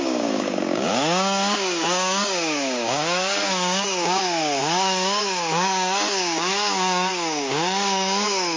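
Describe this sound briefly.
A Stihl 660 two-stroke chainsaw cutting branches.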